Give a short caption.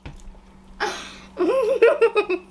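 Laughter.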